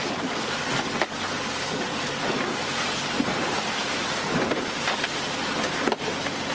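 Steady wind noise on the microphone and sea noise aboard a small fishing boat, with a few light knocks from gear being handled.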